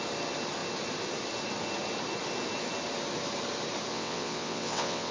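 Steady, even rushing noise of ventilation or running machinery, with a faint steady hum and a single short click about four and a half seconds in.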